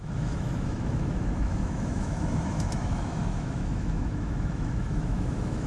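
Car driving on a wet road, heard inside the cabin: a steady low rumble of road and tyre noise with engine drone.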